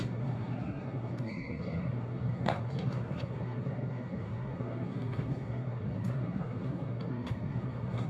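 Steady low hum of cutting-room ventilation machinery, with two sharp knocks from the butcher's handling of the meat, bones and knife on the cutting table, about half a second and two and a half seconds in, and a few fainter ticks.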